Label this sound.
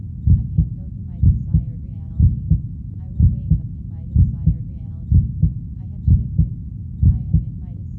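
heartbeat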